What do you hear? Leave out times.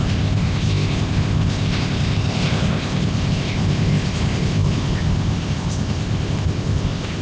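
Steady low background rumble.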